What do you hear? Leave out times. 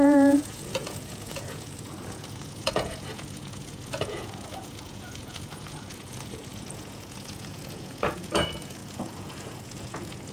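Okra-and-egg omelette frying in oil in a frying pan with a quiet sizzle, while a spatula taps and scrapes against the pan at irregular moments.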